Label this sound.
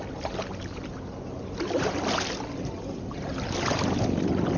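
kayak paddle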